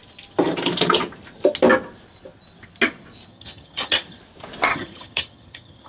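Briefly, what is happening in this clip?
Pots, glass jars and utensils clinking and knocking during home canning, with a rooster crowing now and then.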